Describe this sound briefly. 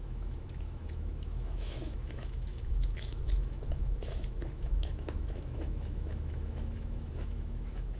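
A person chewing boiled lobster meat close to the microphone, with scattered sharp mouth clicks and smacks over a steady low hum.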